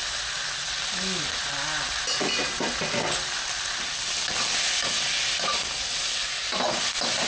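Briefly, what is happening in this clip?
Food stir-frying in hot pork lard in a pan.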